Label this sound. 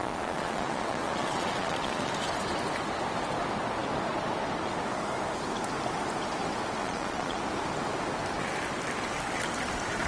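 water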